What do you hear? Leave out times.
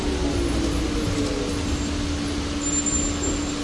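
Cabin sound of a New Flyer C40LFR natural-gas city bus under way: the engine runs up in pitch as the bus gathers speed.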